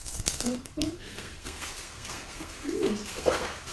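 Chocolate-bar wrapper crinkling in the hands, with a sharp crackle about half a second in, and short hummed 'mm' sounds while tasting the chocolate.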